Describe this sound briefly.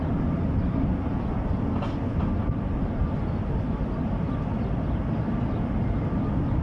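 Steady low rumbling background noise.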